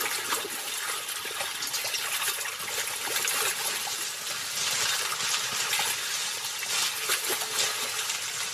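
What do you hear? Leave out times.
Water sloshing and splashing as a jaguar hauls a dead caiman through shallow water, with scattered small splashes and knocks.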